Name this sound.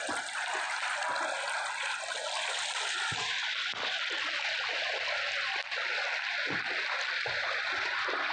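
river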